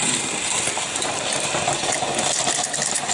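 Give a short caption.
Hard plastic toy train cars being handled and coupled, with many small clicks, rattles and clatters.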